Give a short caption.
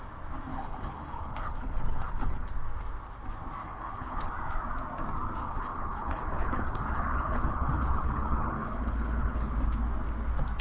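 Pen stylus scratching in strokes across a Wacom Intuos graphics tablet, with scattered sharp clicks from keyboard shortcut presses.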